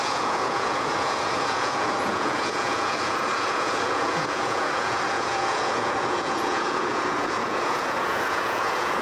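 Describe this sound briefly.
Airbus A350-900's Rolls-Royce Trent XWB turbofan engines spooling up to takeoff power.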